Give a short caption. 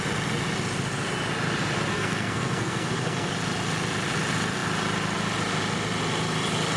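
Steady machine hum with a hiss over it, like a small engine running without a break.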